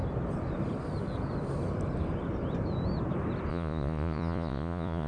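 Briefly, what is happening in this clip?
Airbus A320 jet airliner taxiing at idle: a steady low engine rumble, with small birds chirping repeatedly over it.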